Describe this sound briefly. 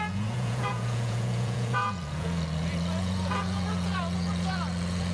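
Lamborghini Aventador V12 with an IPE aftermarket exhaust, loud.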